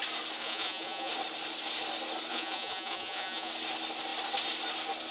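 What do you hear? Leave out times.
Steady machinery noise: a constant hum with several fixed tones under a rushing hiss.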